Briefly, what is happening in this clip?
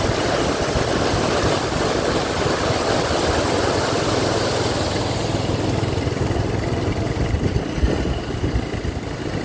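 Steady rushing of a swollen, muddy river in flood, with wind rumbling on the microphone.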